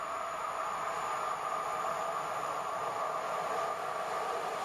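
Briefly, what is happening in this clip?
EP09 electric locomotive hauling an InterCity passenger train, approaching through the station.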